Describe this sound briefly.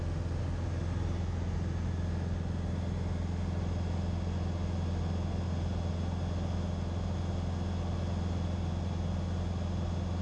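Single-engine light aircraft's engine and propeller droning steadily in cruise, heard inside the cockpit: a loud, unchanging low hum.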